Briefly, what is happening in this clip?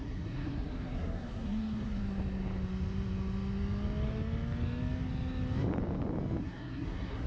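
BMW S1000RR inline-four engine running at steady cruising revs.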